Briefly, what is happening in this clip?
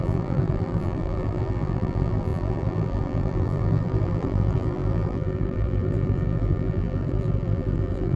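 Steady low hum and rumble of background room noise, unchanging throughout.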